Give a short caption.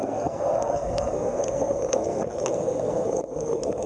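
Muffled underwater sound picked up by a submerged camera: a steady rushing hum of water with gurgling and irregular low thumps.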